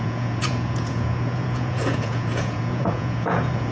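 A person eating with chopsticks from a porcelain bowl: faint scattered clicks and smacks of chewing and picking up food, with two sharper clicks near the end, over a steady low hum.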